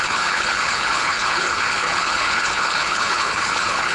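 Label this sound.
applause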